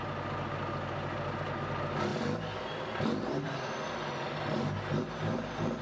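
Volvo FH540 truck's 13-litre straight-six diesel engine running steadily, a deep, even engine note with a faint thin whistle over it in the middle.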